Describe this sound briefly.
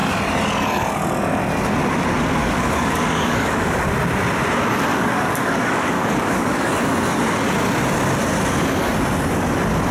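Electric tram running along its tracks, heard from aboard: a steady rumble of wheels on rail and running gear.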